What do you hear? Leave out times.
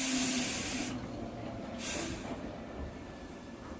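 Interior running sound of a Hankyu 6300 series train car slowing into a station: a steady rumble and hum, with wheels clicking over rail joints at irregular intervals.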